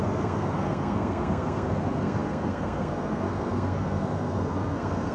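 Steady rumble and hiss of distant city traffic, even in level throughout.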